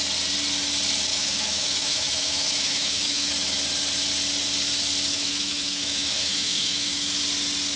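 Truck-mounted curb-cutting saw's horizontal blade grinding through a concrete curb: a loud, steady hiss of the cut over the even hum of the machine's motor.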